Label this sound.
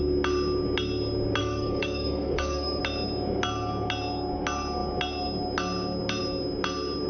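hammer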